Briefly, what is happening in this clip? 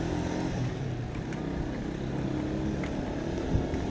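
Street traffic: car and motorcycle engines running close by over a steady rush of road noise.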